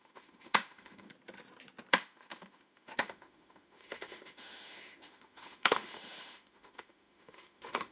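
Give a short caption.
Plastic snap clips of a Dell Inspiron 1440 laptop's screen bezel popping loose as the bezel is pulled off the display lid by hand: sharp, irregular clicks and snaps.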